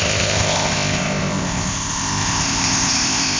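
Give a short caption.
Engine of a 7.5 hp power weeder (walk-behind rotary tiller) running steadily while working a flooded rice paddy.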